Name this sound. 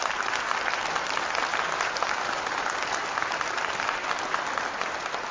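applause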